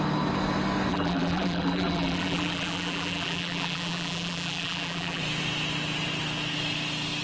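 Tormach 770 CNC mill spindle running steadily while a thread mill cuts internal threads in an aluminium block. A higher-pitched hiss of cutting comes in about two and a half seconds in.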